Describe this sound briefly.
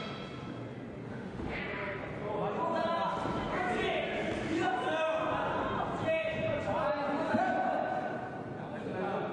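Men's voices shouting across an echoing hall, with thuds of wushu sanda kicks and punches landing on padded protective gear.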